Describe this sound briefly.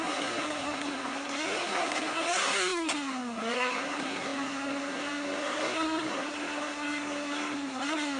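Yamaha R6 inline-four sport-bike engine through an aftermarket slip-on exhaust, revved on the stand.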